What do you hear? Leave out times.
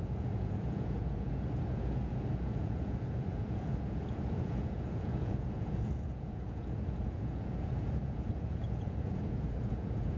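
Mercedes-Benz O-500RSD bus's diesel engine running steadily under way.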